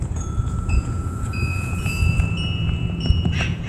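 Wind chimes ringing: several clear, steady tones at different pitches, each starting after the last and ringing on for a second or two so that they overlap.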